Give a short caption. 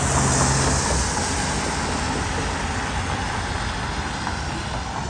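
A road vehicle passing by on a wet road.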